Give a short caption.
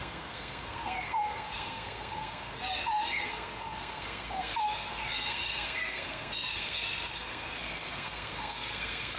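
Birds calling.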